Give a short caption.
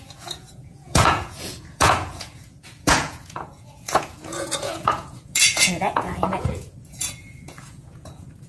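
Cleaver chopping into a green coconut's husk.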